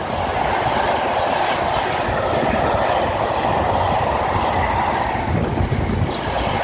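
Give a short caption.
Long freight train of car-carrier wagons, loaded with new cars and vans, passing close at speed.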